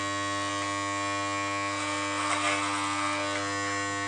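Corded electric hair clipper running with a steady buzz as its blade trims hair at the nape of the neck.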